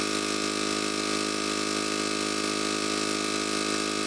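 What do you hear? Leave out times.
Engine-driven water pump running steadily while it drains a pond, with water gushing from its discharge hose.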